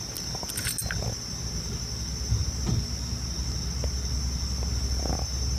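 Crickets chirping in a steady, unbroken high trill, with a sharp click about half a second in.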